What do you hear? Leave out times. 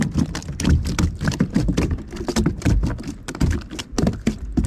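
A crappie flopping on the plastic floor of a fishing kayak.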